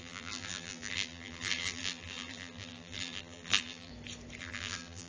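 A plastic food sachet crinkling and crackling as it is handled and squeezed, with scattered small clicks and a sharper crackle near the end.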